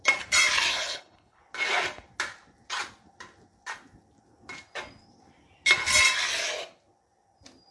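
Metal spoon scraping and stirring vermicelli and milk in a brass uruli, in a run of short rasping strokes; the longest and loudest comes about five and a half seconds in, and the strokes stop about a second later.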